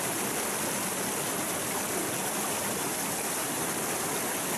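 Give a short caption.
Steady rush of flowing water from a stream.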